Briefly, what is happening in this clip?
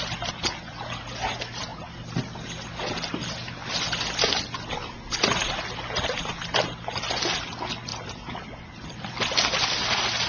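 Water splashing and sloshing in a shallow plastic kiddie pool as a dog thrashes and lunges through it after a floating toy.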